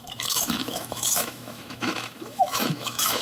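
A wavy-cut Lorenz Crunchips Roasted potato chip being chewed close to the microphone: irregular, crisp crunches, denser in the first half.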